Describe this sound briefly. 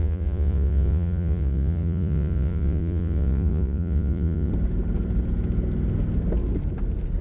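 Toyota LandCruiser driving on a rough dirt track, heard from its bonnet: a loud, steady rumble of engine, tyres and wind, with scattered knocks from the rough surface.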